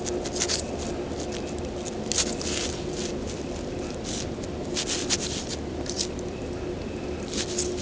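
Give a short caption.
Knife slicing raw steak on a foam meat tray: irregular short scrapes and clicks. Light crackling of a small stick fire in a rocket stove, with a faint steady hum underneath.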